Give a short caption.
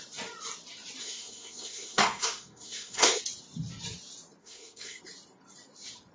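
Scissors cutting through cardboard and cut cardboard pieces being handled: irregular scraping and crunching snips and rustles.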